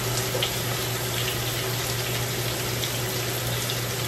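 Green beans cooking in butter and bacon fat, sizzling faintly and steadily with a few light crackles, over a low steady hum.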